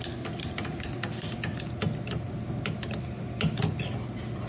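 A metal spoon clicking against a small glass as it stirs a thick paste of yeast and water: light, irregular clicks, a few a second.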